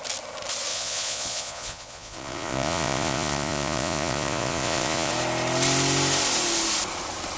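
Yamaha 60 hp two-stroke outboard motor (FETO) revving up about two seconds in, held at a steady high throttle, then easing off near the end. It is being run under way after an adjustment of the ignition advance, and the owner says it is still not performing.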